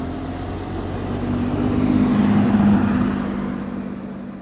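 A small hatchback car driving past on an asphalt road, its engine and tyres growing louder to a peak about halfway through, then fading as it moves away, the engine note dropping slightly in pitch as it goes by.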